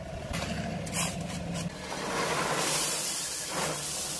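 Pea gravel pouring out of a tipped wheelbarrow into a drain trench: from about two seconds in, a steady hiss of stones sliding and spilling, over a low machine hum.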